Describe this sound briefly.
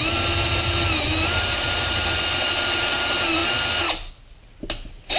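Cordless drill boring a hole through a plastic trim panel.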